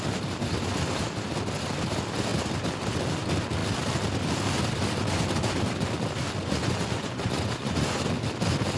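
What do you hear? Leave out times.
A Honda Forza scooter riding at a steady speed: a constant wind rush and rumble on the microphone, with the scooter's engine running underneath.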